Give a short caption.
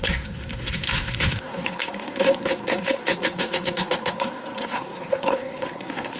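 Bok choy leaves rustling as they are handled in a plastic colander.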